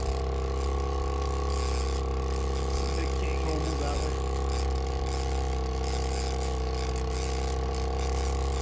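Boat's outboard motor running steadily at trolling speed, a constant low drone that holds the same pitch throughout.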